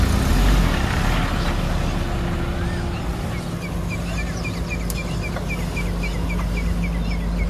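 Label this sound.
SUV engine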